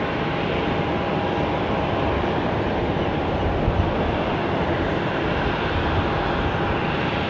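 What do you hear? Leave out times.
Jet airliner engines at a distance, a steady rumble with a faint whine, mixed with road traffic.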